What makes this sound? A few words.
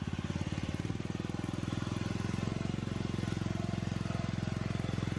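lawn tractor engine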